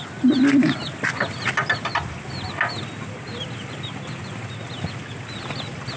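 Chicks peeping over and over in short falling notes, with a low cluck about half a second in. A few sharp clicks and knocks come in the first three seconds.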